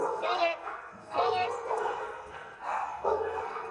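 Dogs barking and yipping in three short bursts a second or so apart.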